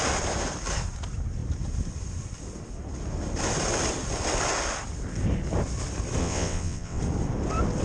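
Wind rushing over the microphone with the hiss of skis carving turns on packed snow, swelling every few seconds with each turn.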